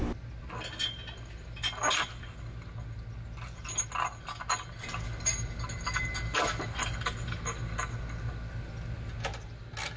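Metal hardware and hand tools clinking and knocking in irregular, scattered strikes, the loudest about six and a half seconds in, while 2x4 supports are bolted to a canoe trailer's bent rear upright.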